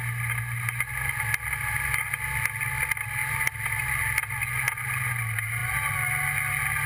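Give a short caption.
Redline Revolt off-road buggy's engine running under way, heard from the cockpit, its pitch falling and rising several times as the throttle is eased off and opened again, with a few sharp knocks.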